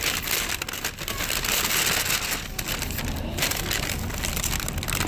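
Paper packaging being crinkled and rustled by hand: a dense, uneven crackle of many small clicks.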